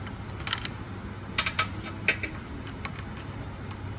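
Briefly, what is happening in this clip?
Irregular metallic clicks and clinks, scattered one or a few at a time, of hand tools working on and handling metal screws and fasteners, over a steady low hum.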